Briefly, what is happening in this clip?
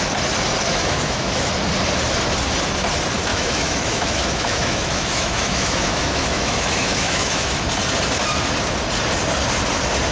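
Freight train wagons rolling past at close range: a steady, loud noise of steel wheels running over the rails.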